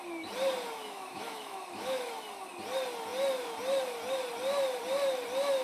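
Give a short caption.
Electric balloon pump running as it blows up an 18-inch balloon.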